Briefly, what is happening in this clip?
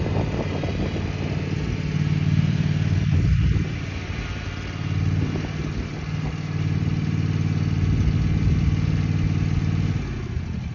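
Ride-on lawn mower engine running steadily, its level dipping and swelling a few times as it drives about.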